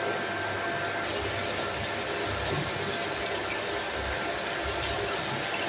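Hot oil sizzling steadily around gokul pitha dumplings deep-frying in a pan, a faint hiss that grows a little brighter about a second in.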